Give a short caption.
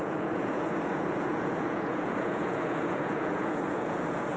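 Hot air balloon propane burners firing, many at once, making a steady rushing noise with no break.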